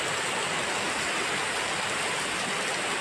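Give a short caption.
Heavy rain falling steadily on a wet gravel and concrete yard, with water pouring off a roof edge and splashing into puddles.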